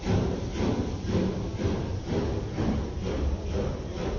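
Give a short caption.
Steam train pulling out.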